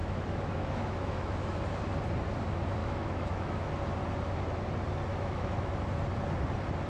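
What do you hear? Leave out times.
Steady low machinery drone with a constant mid-pitched hum running through it, unchanging throughout.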